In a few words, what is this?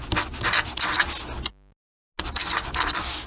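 fountain pen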